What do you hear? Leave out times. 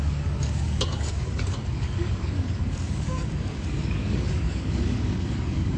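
Battered banana pieces deep-frying in a large wok of hot oil: a steady sizzle over a continuous low rumble, with scattered light metallic clicks of a wire skimmer against the wok.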